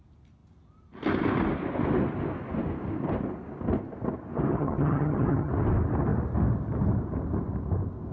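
Thunder: a sudden loud crack about half a second in, then a long rolling rumble broken by sharp crackles, cut off abruptly near the end.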